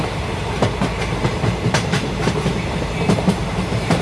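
A passenger train running past, its wheels clattering over the rail joints: a steady low rumble broken by many sharp, irregular clicks.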